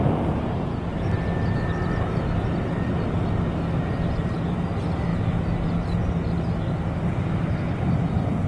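Distant jet-engine rumble of a Boeing 787-8 with Rolls-Royce Trent 1000 engines climbing away after takeoff. The rumble is steady and drops a little about a second in.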